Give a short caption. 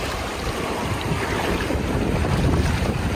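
Shallow, stony river rushing around a hiker's feet as he wades through it in trail-running shoes, with splashing steps. A low rumble of wind buffets the microphone.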